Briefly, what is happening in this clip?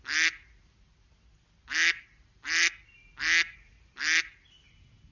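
A duck quacking in runs of four evenly spaced quacks.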